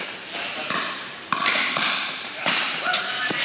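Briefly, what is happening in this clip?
Pickleball paddles striking a plastic pickleball.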